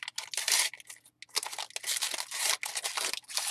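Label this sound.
card pack wrapper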